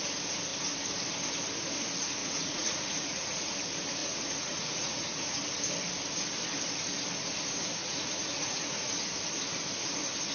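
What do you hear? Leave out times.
Steady hiss of running water from an aquarium filter, with a faint low pump hum underneath and a couple of faint taps.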